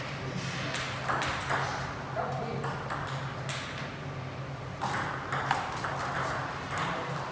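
Table tennis ball clicking off bats and the table during a rally, irregular sharp ticks, with more pings from another table in play nearby.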